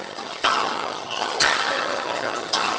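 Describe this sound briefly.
Squash rally on a glass-walled court.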